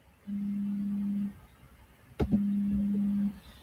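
Two low, steady buzzing tones, each about a second long and a second apart, with a short click just before the second one.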